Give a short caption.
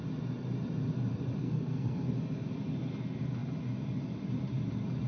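Car engine and road noise from a moving car, a steady low rumble.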